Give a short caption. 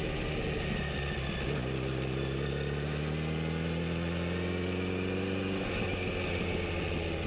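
Kawasaki Z900RS inline-four motorcycle engine through its stock exhaust, heard from the rider's seat while riding. The note climbs as the bike pulls through the gears, with brief breaks at the upshifts.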